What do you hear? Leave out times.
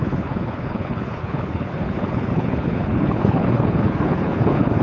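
Crompton Greaves High Breeze four metal-blade ceiling fan running at speed, a steady rush of moving air that swells louder.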